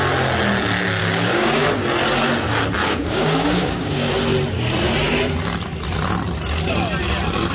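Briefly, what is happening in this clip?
Supercharged nitromethane-burning nostalgia funny car engines running loud near the starting line.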